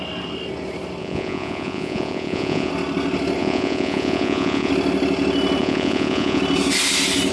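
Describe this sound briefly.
2014 Gillig Advantage hybrid-electric transit bus, with a Cummins ISB diesel and Allison hybrid drive, pulling away: a steady engine drone builds as it goes by close.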